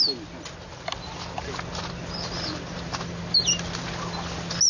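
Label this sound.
finch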